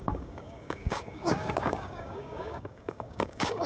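Field sound at a cricket match: a sharp knock a moment in, lighter knocks and clicks around the middle and near the end, and faint distant voices.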